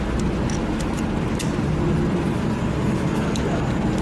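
Steady low background rumble, with a few light metal clicks and taps as a fixing tool and a CAT 3126B injector are handled over a steel tray.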